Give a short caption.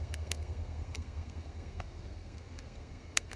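Small campfire of sticks burning, crackling with frequent sharp pops over a low steady rumble.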